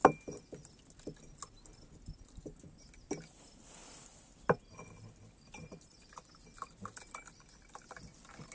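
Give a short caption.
Hot tea poured from a metal kettle into glass tea glasses, in several short pours, with sharp clinks of glass and kettle between them.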